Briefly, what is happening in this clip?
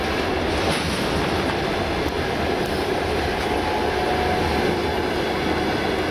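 Passenger coaches of a long express train passing close by at speed: a steady rush and rumble of steel wheels on the rails.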